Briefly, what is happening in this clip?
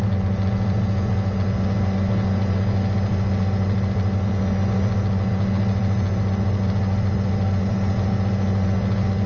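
Beaver RX 550 ultralight's engine and pusher propeller running steadily in level flight, with an even, unchanging pitch.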